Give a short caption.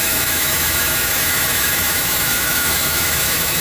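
Bench grinder fitted with a wire wheel, a bolt held against the spinning wire brush: a steady hiss of the bristles scrubbing the metal over the motor's hum.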